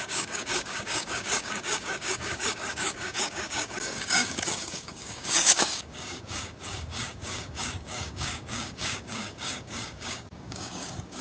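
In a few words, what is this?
hand saw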